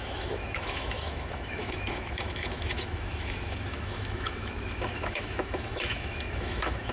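A car key on its ring clinking in a hand: scattered light clicks, a few sharper ones in the second half, over a steady low rumble.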